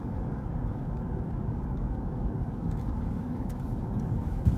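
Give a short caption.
Steady road and engine noise heard inside a moving car's cabin while driving at street speed.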